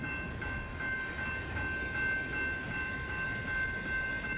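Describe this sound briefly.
Slow double-stack intermodal freight train rolling past with a steady low rumble and scattered wheel clicks, while the level crossing's warning bell rings steadily.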